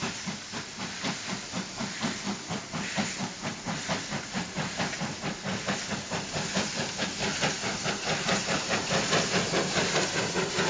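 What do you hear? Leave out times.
Ng15 two-foot gauge steam locomotive: a loud rushing hiss.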